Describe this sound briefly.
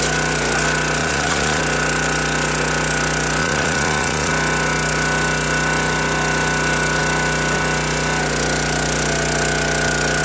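Gas-powered County Line log splitter's engine running steadily.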